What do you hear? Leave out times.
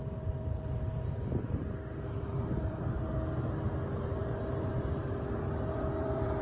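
EcoLog 688D harvester running: engine and hydraulics with a steady whine over a low rumble.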